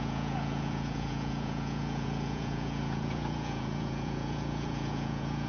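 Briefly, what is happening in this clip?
Husqvarna 52-inch zero-turn mower engine running steadily at a constant speed.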